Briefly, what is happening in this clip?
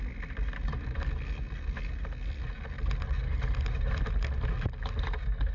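Racing lawnmower's engine running as the mower drives across the grass, with rumble and buffeting on the microphone.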